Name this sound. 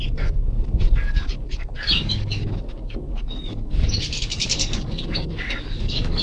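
birds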